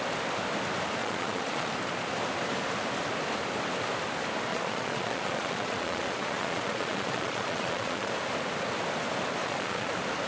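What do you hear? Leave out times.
Swift, rain-swollen mountain stream rushing over granite boulders in small cascades, a steady loud rush of white water.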